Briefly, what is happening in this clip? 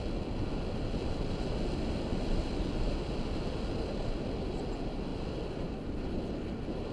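Wind buffeting the microphone of an action camera carried through the air by a tandem paraglider in flight: a steady, deep rushing rumble that flutters constantly.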